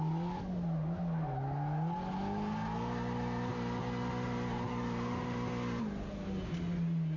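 Turbocharged SR20DET inline-four of a Nissan Silvia drift car, heard from inside the cabin, with tyres skidding. The revs rise and waver, then hold steady and high for about three seconds. About six seconds in, the tyre noise stops and the revs fall away steadily.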